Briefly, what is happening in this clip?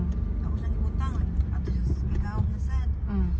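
Steady low rumble of a car driving in traffic, heard from inside the cabin, with people's voices talking over it.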